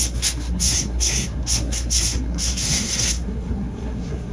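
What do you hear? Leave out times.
Felt-tip marker writing on notebook paper.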